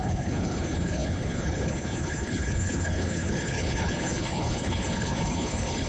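Electric commuter train running along the tracks: a steady rumbling roar with faint steady whines over it, cutting off suddenly near the end.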